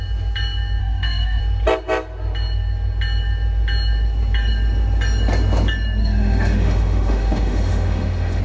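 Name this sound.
train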